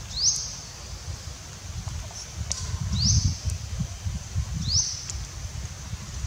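A high call that sweeps sharply upward and then holds briefly, repeated about every two seconds, over a faint low rumble.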